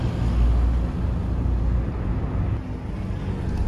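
Car and road traffic noise heard from inside a car: a steady low rumble of engine and tyres.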